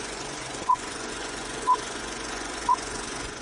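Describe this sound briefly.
Film countdown leader.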